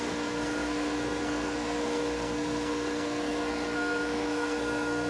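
Electric motor-driven pump running steadily with a constant hum and whine, building pressure toward the pressure switch's 6-bar cut-out.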